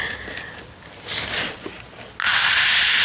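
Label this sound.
squeal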